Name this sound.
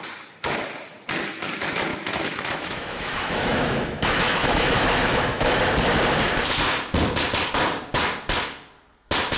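firecrackers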